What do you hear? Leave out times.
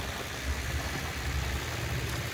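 Antique farm tractor engine running loud and continuously.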